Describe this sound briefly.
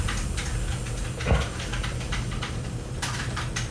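Gas canister stove under a lidded canteen cup of rice coming to the boil.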